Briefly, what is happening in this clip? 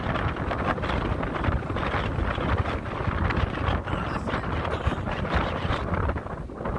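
Strong wind buffeting the microphone with an uneven, fluttering rush, over the steady roar of a rough sea breaking on a rocky shore.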